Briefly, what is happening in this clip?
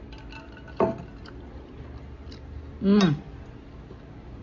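Eating sounds: a fork or spoon ticking lightly against a plate.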